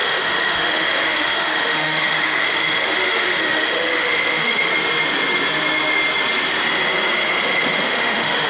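Battery-powered electric motor and propeller of a small RC Tiger Moth biplane model whining steadily in flight, the pitch sagging slightly in the middle and rising again near the end.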